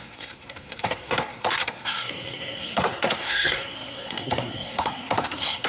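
Axes chopping by hand into the trunk of the sacred hinoki being felled: irregular sharp chops, sometimes two or three close together, some with a short ring. A thin steady high tone sounds from about two seconds in.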